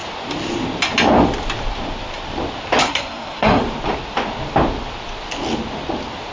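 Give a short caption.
Irregular knocks and clunks of a person climbing a ladder and stepping onto a metal roof.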